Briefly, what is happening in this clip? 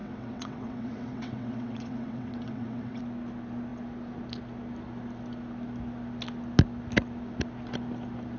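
Close-up wet chewing of food eaten off a fork.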